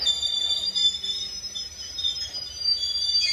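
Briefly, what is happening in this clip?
Train cars rolling past with their steel wheels squealing on the rails.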